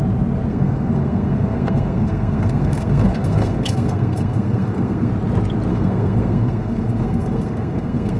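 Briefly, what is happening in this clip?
Steady road and engine noise inside a moving car's cabin, a low rumble that barely changes, with light clicks and rattles now and then.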